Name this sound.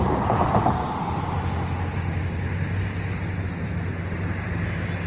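diesel locomotive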